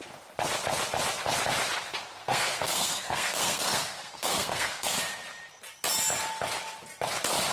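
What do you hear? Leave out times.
Strings of rapid handgun shots at a practical shooting stage, with steel targets ringing with a clang when hit.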